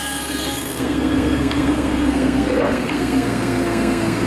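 Table saw with a 7/8-inch dado stack cutting a pass through a 1x6 board for about the first second, a harsh high cutting noise over the motor's hum. After that the saw keeps running free.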